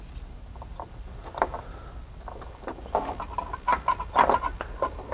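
Hands working under a car's hood: scattered clicks and rustles of plastic parts and wiring as an HID ballast is set onto double-sided foam tape and pressed into place, with a run of short squeaks from about three and a half seconds in.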